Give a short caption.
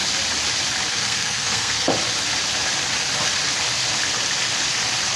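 Pomfret frying in hot oil in a baking tray, a steady sizzle as it is cooked until dry.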